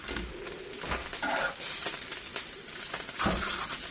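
Gorditas sizzling faintly on a hot griddle, with a few light clicks and knocks as they are handled and set on a plate.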